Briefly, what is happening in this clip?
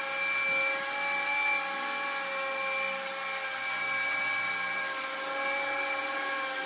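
Hubsan Lynx H101B micro RC helicopter's electric motors and rotors whining steadily in a hover, the pitch wavering slightly.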